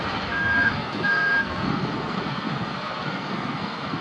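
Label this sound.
truck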